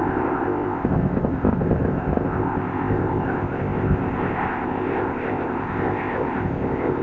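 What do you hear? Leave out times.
Twin jet engines of a Boeing 767 airliner at takeoff thrust: a loud, steady roar through the takeoff roll, lift-off and initial climb.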